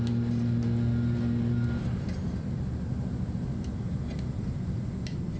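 A steady machine hum cuts off about one and a half seconds in, leaving a rough low rumble. Under it come a few faint clicks and scratches of fingernails picking a torn sticker off a plastic recoil-starter cover.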